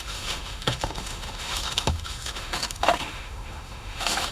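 A few soft knocks, about a second apart, then a brief rustle near the end, close to the microphone over a quiet outdoor background.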